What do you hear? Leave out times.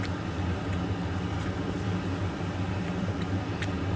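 Steady low hum of a kitchen range hood fan, with a few light clicks and scrapes of a wooden spoon stirring thick meat sauce in a pan.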